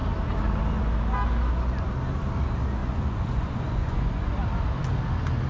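Steady city traffic with a low rumble, a brief car-horn toot about a second in, and passers-by talking.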